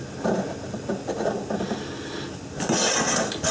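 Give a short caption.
A metal scriber scratching layout lines into the base of a round metal pan along a steel rule, in short scraping strokes.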